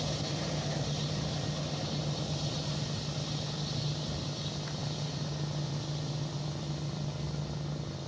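Jet airliner's engines running, a steady rushing noise with a constant low hum underneath, fading slowly as the plane rolls away after landing.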